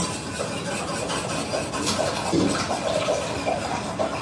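A spoon scraping and tapping around a glass bowl while a thick tarhana soup mixture is poured and dripped into a pot of water, with one sharper clink about two and a half seconds in.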